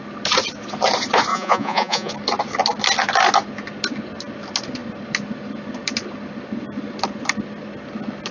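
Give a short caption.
Paper being handled.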